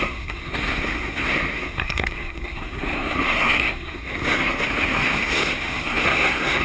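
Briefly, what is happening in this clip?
Snowboard sliding and turning on packed snow.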